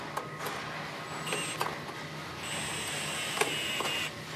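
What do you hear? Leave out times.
Milwaukee M18 FUEL cordless drill driving screws in short bursts of a high motor whine.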